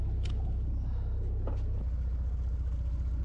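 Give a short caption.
A fishing boat's engine running with a deep, steady rumble, heard from on board.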